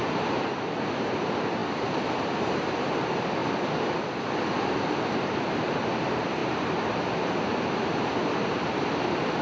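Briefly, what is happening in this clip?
Steady rush of breaking surf and rough water on a river bar.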